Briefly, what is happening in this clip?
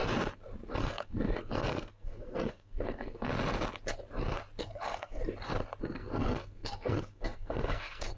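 A person biting and chewing mouthfuls of refrozen white ice, close up.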